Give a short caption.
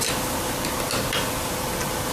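Plastic pry tool clicking and tapping against a smartphone's metal shields and frame while working a flex-cable connector loose from the mainboard: a scatter of small, sharp, faint clicks at an irregular pace, over a faint steady hum.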